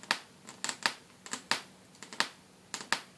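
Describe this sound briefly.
Jacob's ladder traveling arc driven by a ZVS high-voltage driver.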